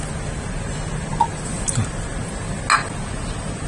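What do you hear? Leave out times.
Plastic ketchup squeeze bottle being squeezed out onto a wooden cutting board.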